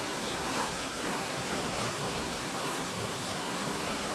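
Fast mountain stream rushing over rocks: a steady hiss of flowing water.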